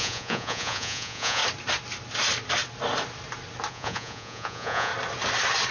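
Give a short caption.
Paper towel rustling and rubbing in short scattered strokes, with a few light ticks, as excess epoxy is wiped off a foam model-airplane wing.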